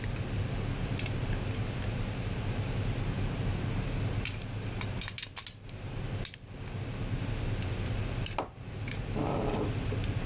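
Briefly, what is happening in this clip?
A steady low mechanical hum runs throughout.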